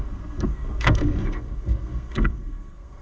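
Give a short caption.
Wind buffeting the microphone over a kayak on open water.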